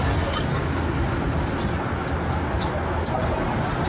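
A few light clicks and rustles from metal tongs picking up fried pieces off a metal tray and dropping them into a plastic bag, over a steady background hum.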